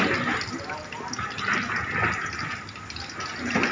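Stuffed bitter gourd slices sizzling as they deep-fry in hot oil in a wok, with small crackles as tongs turn and lift them.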